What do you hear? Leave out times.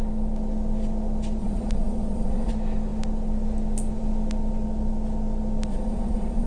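Steady low electrical hum of the recording.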